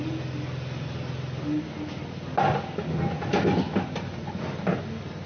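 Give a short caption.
A few sharp household knocks and thuds.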